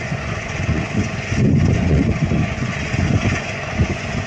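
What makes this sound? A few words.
rice thresher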